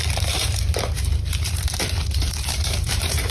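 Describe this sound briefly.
Plastic wrapper of a trading-card pack crinkling as it is handled, a run of irregular crackles.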